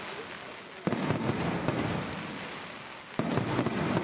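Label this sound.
fireworks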